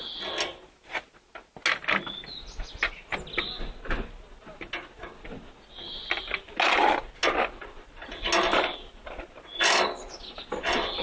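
Wheelbarrow wheel turned by hand: irregular clicks and rattles, with short high squeaks about every two or three seconds.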